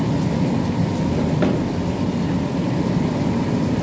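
Steady low rumble of running bakery machinery, unchanging throughout, with a single short click about one and a half seconds in.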